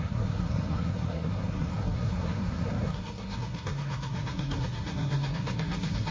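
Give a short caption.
Tuned Audi Ur Quattro's turbocharged five-cylinder engine idling.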